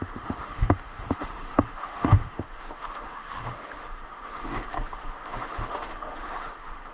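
Legs wading through shallow river water, with irregular splashes and sloshes over the steady rush of the flowing river.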